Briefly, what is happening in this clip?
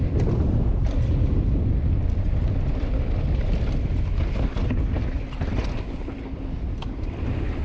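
Wind rumbling on the microphone of a camera carried on a mountain bike riding downhill, with scattered clicks and rattles from the trail.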